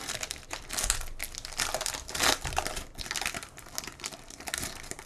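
Plastic wrapper of a basketball trading card pack crinkling and rustling in irregular crackles as it is torn open and peeled off the cards by hand.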